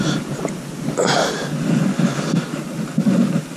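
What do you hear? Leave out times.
Camera handling noise: soft, irregular low knocks and rubbing as the angler's arm moves against the camera.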